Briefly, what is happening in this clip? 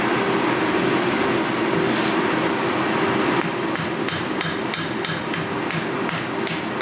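Hand-hammer blows on red-hot iron on an anvil.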